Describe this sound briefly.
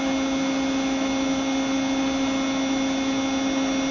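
A steady electrical hum at one constant pitch with fainter higher overtones, not changing in level or pitch at all.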